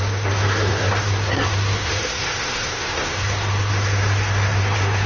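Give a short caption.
Chopped onions frying in hot oil in a kadhai, a steady sizzle as they turn golden pink, with a few short scrapes of a metal spatula against the pan as they are stirred.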